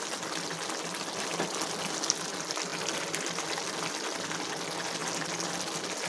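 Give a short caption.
Beef apritada sauce simmering in a pan, a steady bubbling and hissing.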